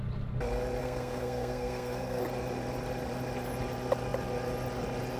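Boat motor running steadily at low speed, a steady hum with no change in pitch. A single light click comes about three and a half seconds in.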